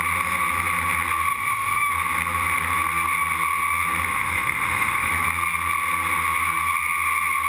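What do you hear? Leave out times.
Quadcopter's electric motors and propellers running with a steady high whine, heard close up from a camera mounted on the frame.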